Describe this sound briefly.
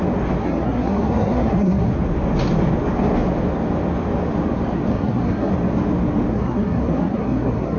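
Steady running noise heard from inside a moving CTA Yellow Line rapid-transit car at speed.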